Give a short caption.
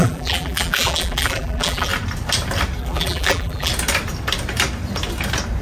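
Hand tools and loose metal suspension parts clicking and clinking as they are handled.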